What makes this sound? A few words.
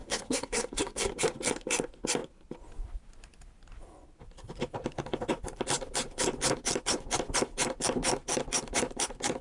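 ratchet screwdriver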